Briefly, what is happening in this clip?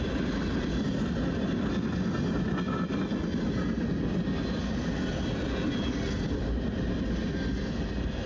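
Covered hopper cars of a freight train rolling past close by.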